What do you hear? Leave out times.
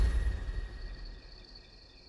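Crickets chirping steadily as night-time ambience, a rapid high pulsing trill.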